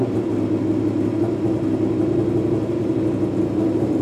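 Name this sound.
car engine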